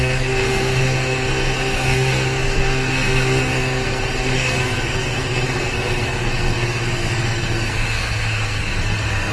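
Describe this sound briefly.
Yamaha R6 600cc inline-four engine running at low, steady revs while filtering through slow traffic, its pitch drifting slightly up and down.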